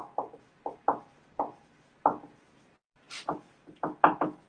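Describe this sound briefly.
Marker writing on a whiteboard: a run of short taps and squeaky strokes as letters are drawn, in two bursts with a brief pause in between.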